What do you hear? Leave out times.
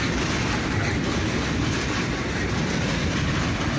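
Freight train of open coal wagons (węglarki) rolling past at speed: a steady rumble of steel wheels on rail with a repeating clickety-clack as the wheelsets pass over the joints.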